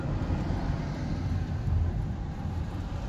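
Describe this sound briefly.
Road and traffic noise from a car being driven.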